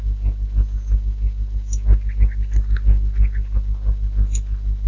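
Computer mouse clicking: two sharp clicks about two and a half seconds apart, over a steady low hum.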